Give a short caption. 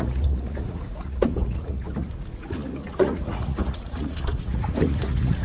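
Monofilament shrimp net being hauled by hand over the side of a small open fishing boat at sea: scattered short splashes and light knocks over a steady low rumble of wind on the microphone and water moving around the hull.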